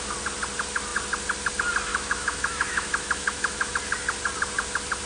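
Cricket chirping in a quick, even pulse, about six or seven chirps a second, over a steady low hum.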